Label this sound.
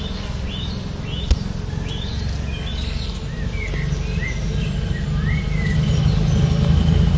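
outdoor ambience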